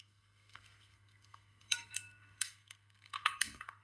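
A long-nosed lighter clicked over and over, a sharp click at the start and about half a dozen more in the second half, one with a brief metallic ring, as it is worked to light an old cake of solid fuel, which catches near the end.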